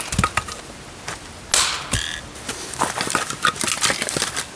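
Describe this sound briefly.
Axe chopping firewood on a chopping block.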